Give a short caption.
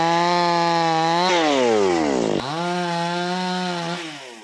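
Petrol chainsaw working into a dry teak trunk.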